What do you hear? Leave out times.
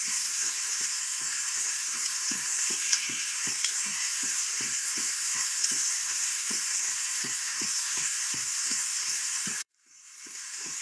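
Cauliflower pakoras deep-frying in hot oil in a kadai: a steady sizzle with dense crackling.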